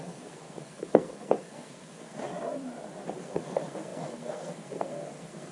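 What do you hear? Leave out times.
Climbing shoes and hands scuffing and knocking on the granite boulder during the top-out.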